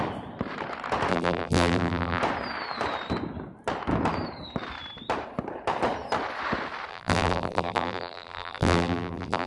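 Fireworks going off one after another: sharp bangs and crackling, with a high whistle that slides down in pitch every two or three seconds.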